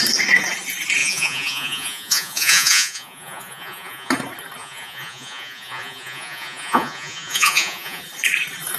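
Fizzy soda poured from a plastic bottle into a glass for about two seconds, followed by a loud clatter about two and a half seconds in and several single clinks and knocks of the glass and a ceramic bowl being handled on the table.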